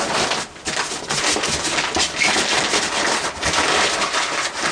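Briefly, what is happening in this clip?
Newspaper crumpling and rustling as paper and kindling are stuffed into a small barrel wood stove to start a fire.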